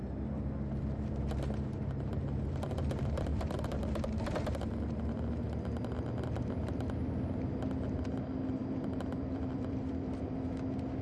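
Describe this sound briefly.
Detroit Diesel Series 60 diesel engine of a 2002 MCI D4000 coach, heard inside the cabin from the back seat.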